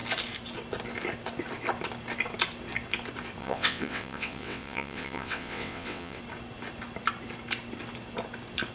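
Close-up chewing of a crunchy hard-shell corn taco: the fried shell crackles and crunches in the mouth in short, irregular snaps, a few a second.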